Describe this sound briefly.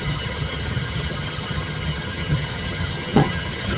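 Ninja Foodi indoor grill preheating with its fan running in a steady hiss-like whir, a sound the owner finds louder than normal and fears means it is failing.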